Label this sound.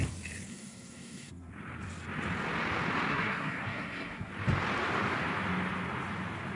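tappets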